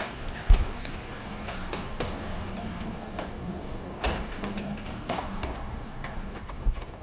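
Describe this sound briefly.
Irregular knocks, clatters and creaks of a person climbing a ladder up into an attic, with the camera bumping and rubbing as it is handled.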